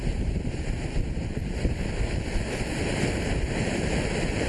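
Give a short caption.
Gale-force wind buffeting the microphone with a heavy low rumble, over the rush of storm surf breaking along the sea wall.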